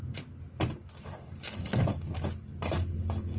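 Hands rummaging in a cardboard box of packaged goods: scattered taps and clicks as packs knock against the cardboard and each other, over a low steady hum.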